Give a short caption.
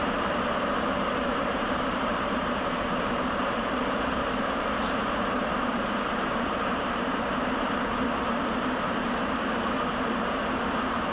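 Sapporo Municipal Subway Tozai Line train running at steady speed through the tunnel, heard from inside the car: the continuous, even running noise of its rubber tyres on the concrete guideway, with a faint steady hum underneath.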